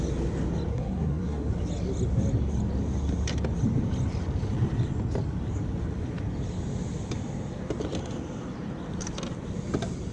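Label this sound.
road traffic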